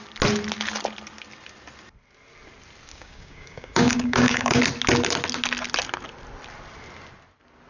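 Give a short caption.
A car tyre crushing a series of small objects, including an Orbeez-covered glove, a filled balloon and a sweets packet.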